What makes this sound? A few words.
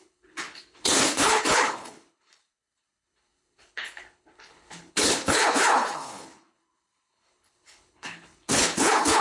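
impact wrench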